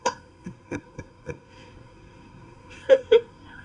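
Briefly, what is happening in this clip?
A person laughing.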